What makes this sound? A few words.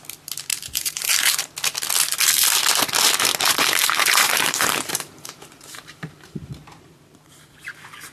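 booster pack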